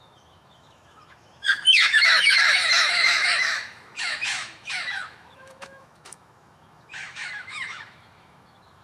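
Wild Amazon parrots squawking: a loud run of harsh calls lasting about two seconds, starting about one and a half seconds in, then two shorter squawks, and a group of three quieter squawks near the end.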